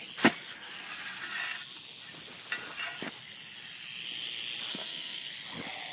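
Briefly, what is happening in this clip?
A rattlesnake rattling its tail in a steady high buzz: the defensive warning rattle of a disturbed snake.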